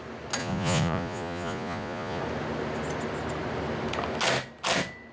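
Metal tools and chainsaw parts being handled: a few light clicks about a second in, then two louder sharp knocks near the end.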